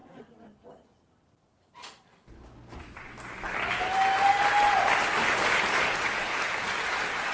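Sitcom-style studio audience applause with a whistle, greeting a character's entrance. It starts about two and a half seconds in, swells to its loudest a couple of seconds later, then keeps on steadily. A single sharp click comes just before it.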